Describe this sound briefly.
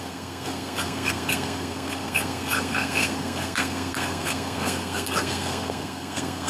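Pencil drawing on a paper drawing pad: faint, short, irregular scratchy strokes as the eyes are sketched in.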